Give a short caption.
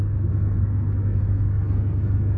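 Steady low drone of a large ship's engine, unchanging throughout, with a few short clicks in between.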